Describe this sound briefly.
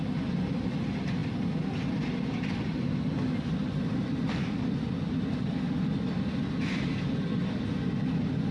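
Steady low rumbling background noise.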